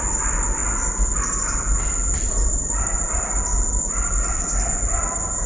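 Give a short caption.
Steady, high-pitched insect chorus droning in summer woods, with fainter broken calls from other animals lower down.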